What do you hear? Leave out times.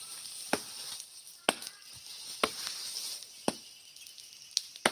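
A thin tree trunk being chopped near its base with a blade.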